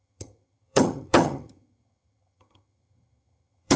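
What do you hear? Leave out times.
Rubber mallet striking the handle of a Phillips screwdriver whose tip is set on a metal screen frame, staking the metal over the drilled holes so the corner keys stay in place.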